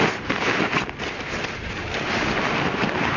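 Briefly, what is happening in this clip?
Tent fabric rustling and crinkling as it is folded and rolled up by hand.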